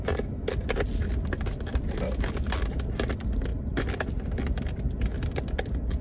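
Thin plastic crinkling and clicking, many short crackles, as a plastic takeout clamshell is handled and a plastic-wrapped fork is torn open, over a steady low rumble.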